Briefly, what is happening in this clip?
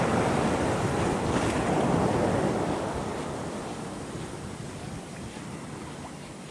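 Small ocean waves breaking and washing in the shallows.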